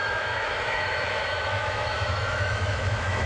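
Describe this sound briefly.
Airbus A330's twin jet engines spooling up to takeoff thrust.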